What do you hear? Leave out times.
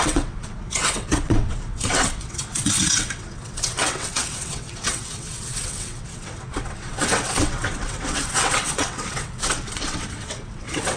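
Panini Prizm basketball retail boxes being opened and emptied by hand: cardboard and plastic-wrapped card packs rustling, crinkling and clicking in an irregular run of small sharp sounds.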